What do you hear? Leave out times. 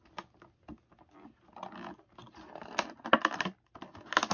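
Cardboard-and-plastic doll box being opened by hand: a run of clicks, crinkles and scrapes as the packaging is handled and its tape is cut.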